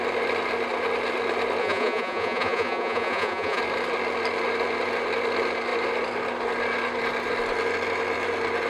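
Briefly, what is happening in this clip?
Electric stand mixer running at about medium speed, its paddle beating choux pastry dough as beaten egg is added.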